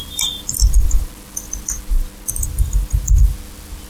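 Typing on a computer keyboard: irregular key clicks with dull low thumps, coming in short runs.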